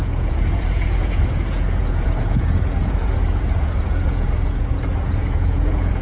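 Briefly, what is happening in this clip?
Houseboat's engine running steadily, a constant low drone, heard from on board with a few faint high chirps above it.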